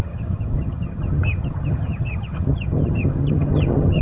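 Birds calling in many short, falling chirps, several a second, over a steady low rumble of wind and water that grows louder near the end.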